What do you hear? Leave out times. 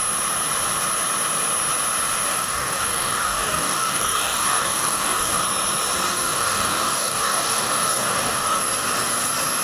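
Gas turbine of a giant RC scale model SA-319 Alouette III helicopter running on the ground with its rotor turning.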